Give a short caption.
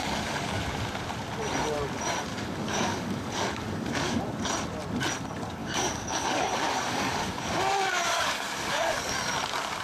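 Fast-electric RC rigger boat running at speed on open water: a thin, steady high motor whine over a steady rushing noise.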